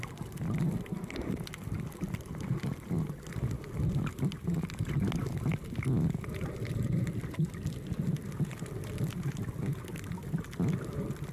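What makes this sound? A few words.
water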